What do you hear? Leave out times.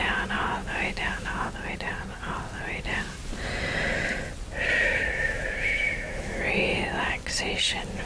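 Soft, breathy whispering close to the microphone, too faint to make out words, with small clicks scattered through it.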